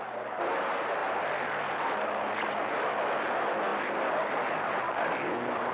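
CB radio receiver on the 11-metre band, channel 28, putting out heavy static and hiss with faint, garbled voices from distant skip stations buried in it. The noise jumps louder and brighter about two-thirds of half a second in, as a stronger signal or carrier comes in.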